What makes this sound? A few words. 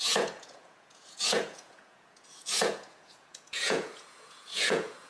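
vegetable peeler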